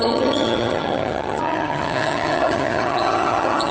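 A table tennis ball being struck back and forth in a rally: a series of sharp, irregular clicks of the celluloid-type ball off the rackets and the table, some with a short high ping, in a reverberant hall.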